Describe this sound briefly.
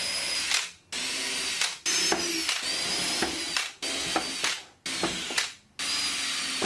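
DeWalt cordless drill boring a series of holes through MDF board in a dozen or so short bursts, its motor whine rising and falling with each one.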